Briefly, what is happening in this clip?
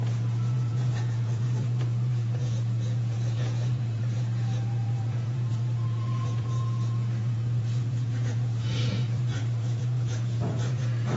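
Pencil scratching on paper in irregular sketching strokes, faint, over a steady low hum.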